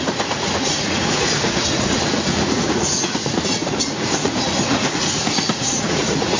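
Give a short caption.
A freight train of refrigerated boxcars passing close at speed: a loud, steady rumble of steel wheels on rail, with many sharp clicks as the wheels cross the rail joints.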